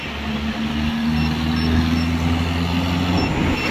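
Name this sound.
vehicle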